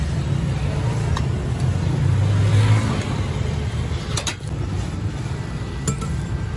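Steady street traffic rumble, swelling as a motor vehicle passes about two and a half seconds in, with a couple of sharp clinks of stainless steel bowls and a ladle.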